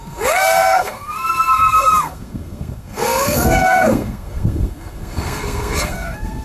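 Electric motors of a small radio-controlled acro aircraft whining in throttle bursts, the pitch rising and falling with each punch: three strong bursts in the first half and a weaker one about five and a half seconds in.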